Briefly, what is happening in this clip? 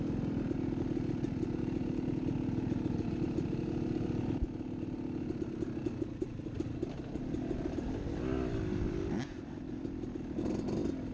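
Dirt bike engine running under changing throttle on a trail ride, revving up and easing off, with occasional knocks and rattles over rough ground.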